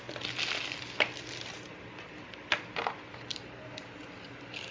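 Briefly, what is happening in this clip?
Plastic packaging and a clear plastic tablet case being handled: scattered taps, clicks and crinkles as the case is taken from its box and its protective film peeled off, over a steady low hum.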